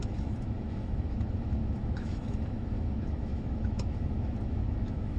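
Steady low rumble of a car idling, heard from inside its cabin, with a few faint clicks and smacks of someone chewing salad.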